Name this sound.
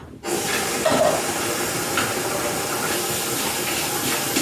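faucet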